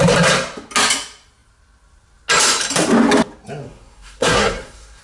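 Hard plastic and metal clattering and knocking in four separate bursts as a Gaggia Classic espresso machine's water tank is lifted out and the stainless-steel machine is handled.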